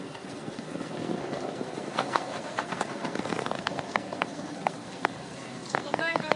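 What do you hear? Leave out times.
Water sloshing and splashing as a person swims through a pond.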